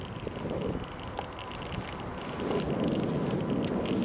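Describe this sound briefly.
Wind buffeting the microphone of a camera on a moving bicycle.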